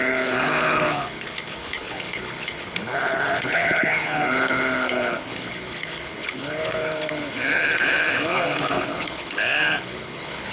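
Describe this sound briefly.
Sheep bleating again and again with quavering calls, over the sharp repeated snips of hand blade shears cutting through fleece.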